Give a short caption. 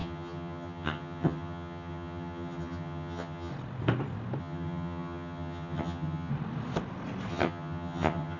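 Chef's knife cutting through a raw carrot onto a wooden cutting board.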